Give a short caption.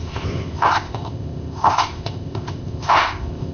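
Kitchen knife chopping salad vegetables on a cutting board.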